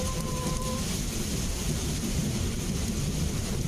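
Cabin noise of a Mitsubishi Mirage driving uphill in the rain: a steady low rumble of engine and tyres on the wet road under the hiss of rain on the car's body and windshield. A brief steady tone is held for about the first second.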